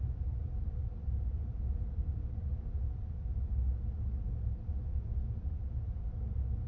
Unnamed Road, Formazza VB, Italy - Hydroelectric Plant Air Conduit Drone
Drone coming from a man-made structure along the steep slope of the mountain, to help ventilation in underground conduits. Recorder sitting in thick grass, the rustling of wind in the grass can be heard, along with some voices coming from the trail below. Recorded with an Olympus LS-14